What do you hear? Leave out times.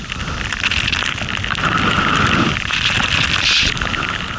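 Continuous rushing hiss and crackle of riding fast through deep powder snow, with wind buffeting the microphone.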